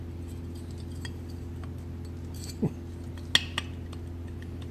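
Light metallic clicks and scrapes as a nut grinder's rear grinding plate is rotated and lined up inside its aluminum casting, over a steady low hum. The sharpest click comes about three and a half seconds in.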